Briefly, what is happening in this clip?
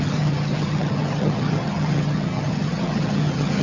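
Speedboat engine running at a steady drone.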